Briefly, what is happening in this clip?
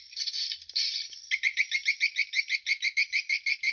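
Swiftlet lure call played through a swiftlet house's caller speakers.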